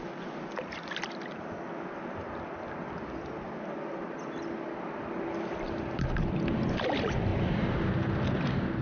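Steady rush of flowing stream water, with a few light knocks and a louder brief sound about six and a half seconds in.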